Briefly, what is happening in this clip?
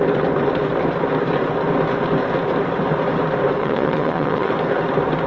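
Vitamix blender motor running steadily on a low variable-speed setting, grinding a thick load of carrots, tomatoes, mandarins, greens and nuts, with a few faint ticks from the solids.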